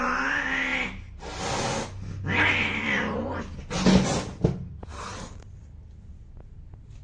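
Female cat yowling while being mated: a long wavering cry, a harsh hissing burst, a second cry, then more hissing bursts about three and a half to four and a half seconds in as the pair break apart. The sounds fade to faint scuffling over the last couple of seconds.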